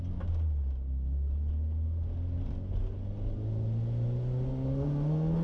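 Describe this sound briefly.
Honda K20 inline-four in a stripped EG Civic race car, heard from inside the bare, caged cabin while driving. The engine pulls at low revs.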